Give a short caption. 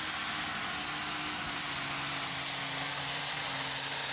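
Light super stock pulling tractor's turbocharged engine running at full throttle during a pull.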